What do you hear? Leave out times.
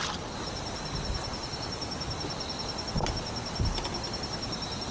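Insects trilling steadily with a fast, even pulse, under a low outdoor hiss. Several sharp clicks or knocks break in.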